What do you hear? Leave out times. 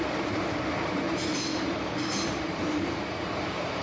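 MTR M-Train metro car running through a tunnel, heard from inside the car: a steady rumble of wheels on rail with a droning howl from the traction equipment.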